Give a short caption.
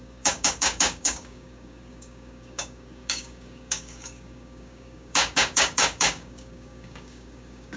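A spoon knocking and scraping in a pot as popcorn is stirred into hot sugar and Jell-O syrup: scattered clicks.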